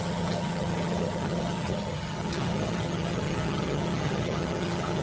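Steady low drone of running machinery, with a fainter high hum above it and a few faint ticks.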